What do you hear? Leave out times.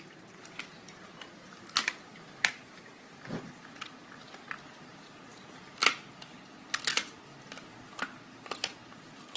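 German shepherd chewing raw chicken pieces with the bones in, an irregular run of sharp crunches and clicks as its teeth work through bone.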